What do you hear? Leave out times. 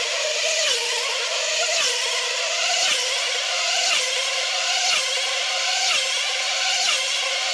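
Tethered model race car's small nitro two-stroke engine running flat out as the car laps on its cable, its high whine climbing in pitch as it gathers speed.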